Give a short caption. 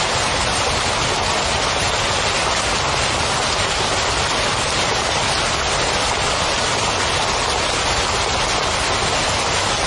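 Heavy rain falling steadily, its drops splashing into water pooled on a flat surface.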